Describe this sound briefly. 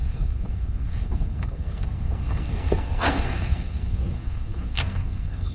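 Wind rumbling on the microphone and water lapping against a boat hull, with a few faint clicks and swishes.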